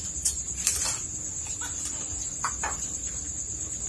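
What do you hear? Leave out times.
Crickets chirring in one steady high-pitched band.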